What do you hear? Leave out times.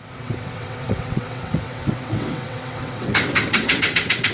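Toilet tissue roll rewinding machine running.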